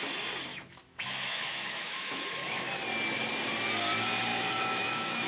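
Dyson V11 cordless stick vacuum running on carpet with its motorised brush head: a steady motor whine over a rush of suction. It drops out for a moment about half a second in, then runs on, the whine edging slightly higher around the middle.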